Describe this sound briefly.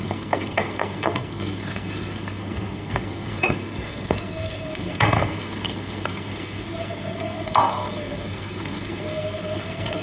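Chopped onion and garlic sizzling in hot peanut oil in a frying pan, the hiss starting as they go in. A wooden spatula stirs and knocks against the pan throughout.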